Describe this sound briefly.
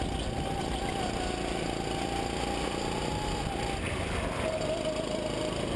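Rental go-kart engine at speed, heard from onboard, its pitch rising and falling as the kart comes off the throttle for corners and accelerates out of them.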